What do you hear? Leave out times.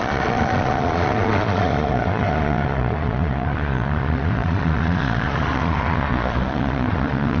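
Steady low rumble of motor vehicle noise.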